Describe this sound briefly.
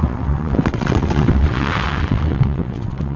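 Aerial fireworks going off in the sky: a running crackle of pops and bangs.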